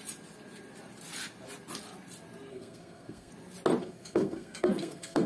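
A hammer striking a tool wedged into the seam of a Subaru EJ20 engine block, trying to split the block halves apart. Four sharp metallic strikes about two a second, starting about three and a half seconds in, after a few faint clinks of tools on the block.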